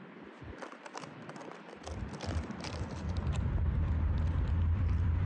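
Cane Corso crunching and chewing on a small hard object, with scattered sharp clicks and crackles. From about halfway in, a steady low rumble rises and grows louder beneath it.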